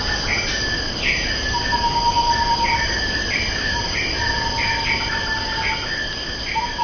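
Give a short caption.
Insects chirring steadily at a high pitch.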